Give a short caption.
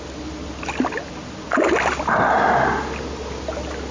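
Hooked common carp splashing in shallow water at the bank as it is grabbed by hand.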